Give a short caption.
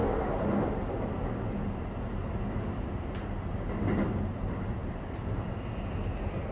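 Running sound inside a Toei 5500 series electric train car: a steady rumble of wheels on rail with occasional rail-joint clacks.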